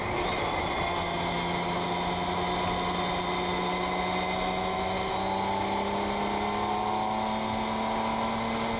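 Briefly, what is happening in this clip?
Campagna T-Rex three-wheeler's motorcycle-derived six-cylinder engine pulling steadily on the road, heard from the cockpit.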